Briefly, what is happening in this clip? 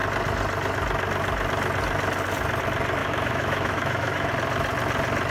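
Kubota L1-225 small diesel tractor engine running.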